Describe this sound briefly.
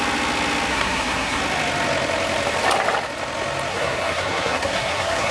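Nissan forklift engine running steadily while it hoists a heavy, loaded firewood bag by its lifting straps.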